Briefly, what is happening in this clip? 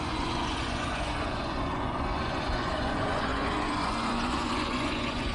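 Radio-controlled toy boat's motor whining and its hull churning the water. The sound swells and fades several times as the boat circles past.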